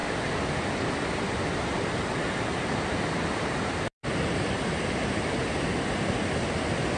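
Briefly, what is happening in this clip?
Mountain stream rushing over boulders and small rapids, a steady even rush of water.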